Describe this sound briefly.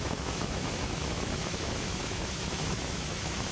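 Quadcopter drone's motors and propellers humming steadily, with wind buffeting the onboard microphone.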